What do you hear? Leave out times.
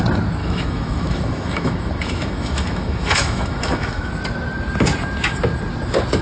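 Old caulking and a wooden shim being pulled and peeled off a door frame by hand: scattered sharp clicks, knocks and scrapes.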